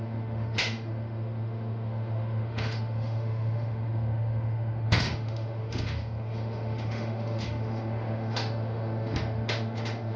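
SureHatch SH4000 combination egg incubator running with a steady hum, while its door latches are worked by hand, giving a series of sharp clicks and knocks, the loudest about halfway through. Near the end the hum cuts off as the door is opened and the machine shuts down.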